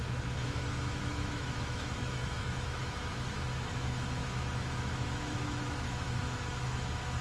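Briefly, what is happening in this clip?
Low, steady rumble of a Boeing 767-300 jet airliner's engines passing high overhead, with a fainter hiss above it.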